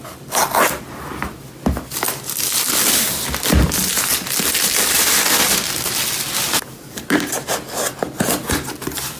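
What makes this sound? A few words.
plastic wrap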